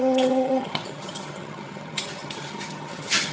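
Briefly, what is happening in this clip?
Red-hot steel carburizing canister set down on an anvil.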